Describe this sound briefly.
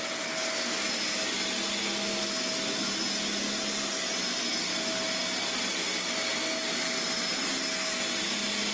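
Shark Navigator upright vacuum cleaner running steadily while being pushed over carpet: a continuous rush of air with a steady motor whine.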